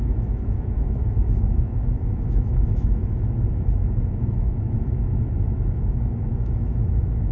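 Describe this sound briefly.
A car driving, heard as a steady low rumble of engine and tyre noise.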